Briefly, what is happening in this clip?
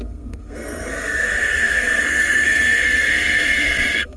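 Barn owl giving three long, harsh hissing screeches with short breaks between them.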